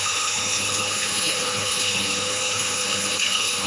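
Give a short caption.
Backpack brush cutter's small petrol engine running steadily at working speed as the cutting head sweeps through grass, its pitch wavering slightly with the load.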